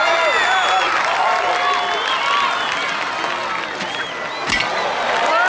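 Baseball crowd and players calling and cheering, many voices overlapping. A single sharp crack near the end, about four and a half seconds in.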